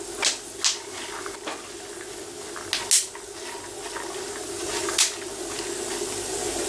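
Peanuts frying in hot oil in a pan, sizzling softly with a handful of sharp pops scattered through, about five in all. The popping shows the peanuts are frying through, the cue to turn the flame down. A steady low hum runs underneath.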